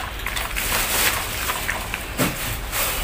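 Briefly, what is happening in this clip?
Metal spoon tossing a wet salad of shredded pomelo and raw shrimp in a plastic bowl: soft rustling and squelching with light clicks and scrapes of the spoon against the bowl.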